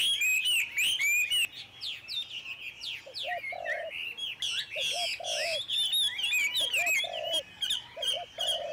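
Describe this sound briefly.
Birds chirping and singing continuously in quick, varied, swooping notes.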